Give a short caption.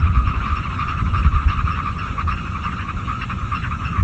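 Chorus of frogs calling, a steady dense pulsing trill.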